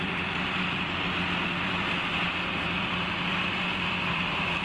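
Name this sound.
tractor engine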